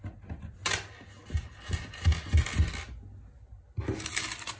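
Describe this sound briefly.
Close-up handling sounds of clay work on a tabletop, in several short edited segments: scattered taps, knocks and rustles.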